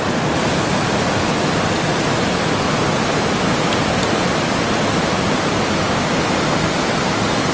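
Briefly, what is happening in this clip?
Steady rushing water noise, like a mountain river or stream, even throughout with no distinct events.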